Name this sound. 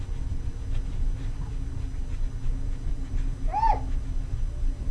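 animal cry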